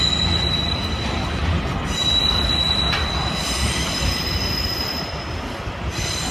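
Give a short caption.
TRA TEMU2000 Puyuma tilting electric train pulling away on a curve, its wheels squealing in a steady high whine that drops out briefly a couple of times, over the low rumble of the train.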